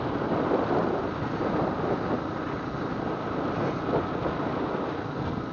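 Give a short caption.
Wind buffeting the microphone of a helmet camera on a moving motorcycle: a steady rushing noise that surges and eases, with the ride's vehicle noise underneath.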